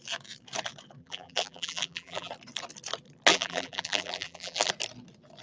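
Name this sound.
plastic wrapper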